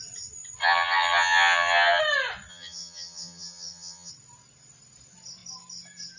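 A rooster crows once, about half a second in, a call lasting under two seconds that drops in pitch at the end.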